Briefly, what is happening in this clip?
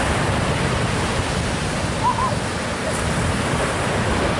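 Surf breaking and washing onto a sandy beach, a steady rush of waves.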